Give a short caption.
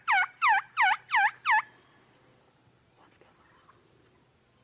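Turkey yelping.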